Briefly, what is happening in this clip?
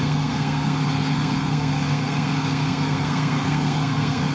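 New Holland CX8080 combine harvester running steadily while cutting spring barley: a constant engine and machinery drone with several steady tones over it.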